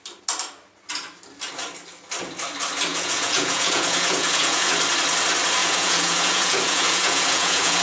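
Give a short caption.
Sewing machine stitching fabric.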